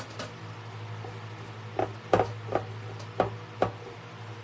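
Paintbrush dabbing and working decoupage glue over paper on a metal tray: about five short soft taps in the second half, over a steady low hum.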